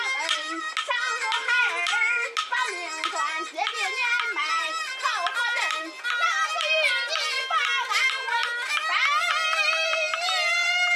中国河南省漯河市源汇区五一路377号 - Yu Opera (河南豫剧) performed by the unknown folks
This is a general recording location. Can't remember the exact one. Yu opera or Yuju opera, sometimes known as Henan bangzi (Chinese: 河南梆子; pinyin: Hénán Bāngzi), is one of China's famous national opera forms, alongside Peking opera, Yue opera, Huangmei opera and Pingju. Henan province is the origin of Yu opera. The area where Yu opera is most commonly performed is in the region surrounding the Yellow River and Huai River. According to statistical figures, Yu opera was the leading opera genre in terms of the number of performers and troupes.